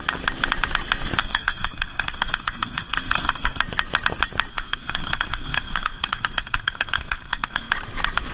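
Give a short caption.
Off-road dirt bike engine running at low revs along a rocky trail, heard as a rapid, even train of sharp pulses.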